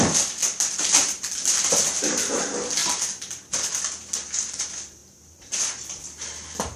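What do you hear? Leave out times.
Plastic grocery bags and food packaging rustling and crinkling in irregular bursts as groceries are handled and sorted, with light knocks of boxes and cans.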